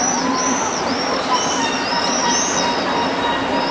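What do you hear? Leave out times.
Small birds chirping rapidly and repeatedly over a quiet, steady low hum.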